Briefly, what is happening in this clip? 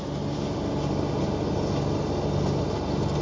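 Yanmar FX215 compact tractor's diesel engine and its PTO-driven flail mower running steadily under load, chopping standing corn stalks.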